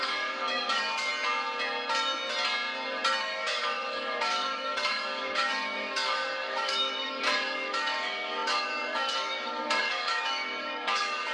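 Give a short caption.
Church bells pealing together in a semi-plenum, most of the tower's bells sounding at once in a dense, continuous stream of overlapping strikes. The two small treble bells are silent because of a technical fault.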